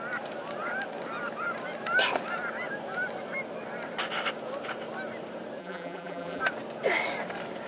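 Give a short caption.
Large flock of geese calling continuously, many short high honks overlapping into a chorus.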